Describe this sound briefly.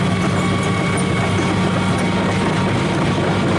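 Hitachi hydraulic excavator's diesel engine running steadily under a continuous noise of heavy machinery.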